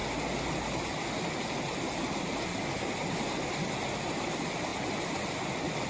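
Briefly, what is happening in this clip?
Shallow mountain river running steadily over rocks, the rush of water spilling through a rocky riffle into a pool.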